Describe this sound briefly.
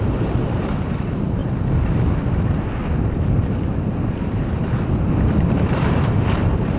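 Wind rushing over a skier's camera microphone at speed, with the skis hissing and scraping over packed, groomed snow.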